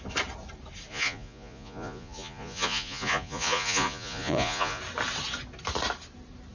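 Paper and fabric being handled: scattered light rustles and taps, with a sharper click about half a second in and another near five and a half seconds in.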